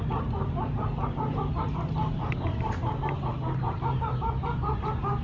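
Chickens clucking in the background, a steady run of short calls several a second, over a low steady hum, with a few sharp clicks near the end.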